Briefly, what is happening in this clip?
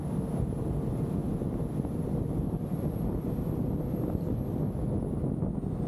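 Steady rumble of a car driving along a road, with tyre and wind noise. A faint high whine drifts up and down in pitch throughout.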